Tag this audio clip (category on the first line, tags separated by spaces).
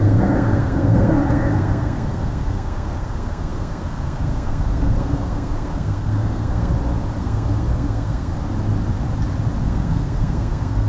Soundscapes > Nature
alice-holt-forest artistic-intervention field-recording natural-soundscape nature phenological-recording sound-installation weather-data